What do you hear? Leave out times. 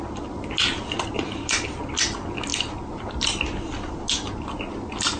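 Chewing a mouthful of crispy batter-fried mushroom: irregular crunches and crackles of the coating.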